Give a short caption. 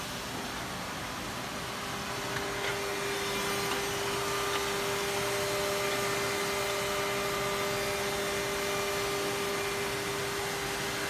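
Woodmaster WM-D200CNC-FR double-end CNC oval tenoning machine running as its cutter heads machine tenons on wooden parts.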